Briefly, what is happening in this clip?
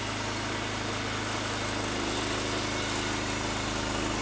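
Small gas engine of a Woodland Mills portable band sawmill running at full throttle while the head is pushed through a cut.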